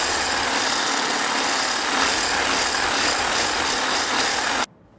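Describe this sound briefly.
Electric hand blender mixing cake batter in a glass bowl. After two light clicks, it starts in a few short on-off bursts.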